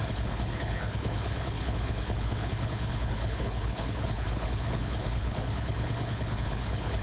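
Harley-Davidson Road Glide Special's Milwaukee-Eight V-twin idling steadily on its newly installed Screaming Eagle torque cam.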